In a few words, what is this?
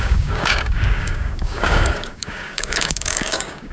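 carabiner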